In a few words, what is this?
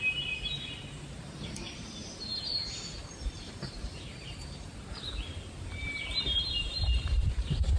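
songbird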